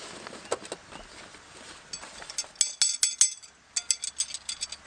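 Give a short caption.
Camping gear being loaded into the back of a 4WD: irregular knocks and bumps of plastic boxes and bags being shifted.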